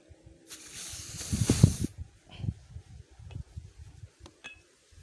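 Compressed air hissing out of the airgun's air-charging fitting for about a second and a half, starting abruptly, with knocks from handling the gun. A few light clicks and knocks of handling follow.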